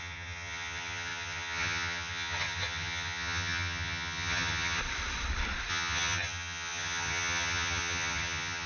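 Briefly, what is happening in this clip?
Wind buffeting a helmet camera's microphone during a descent under an open BASE parachute canopy.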